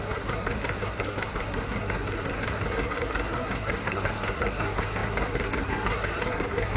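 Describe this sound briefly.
Antique farm tractor engines running steadily under load while pulling plows.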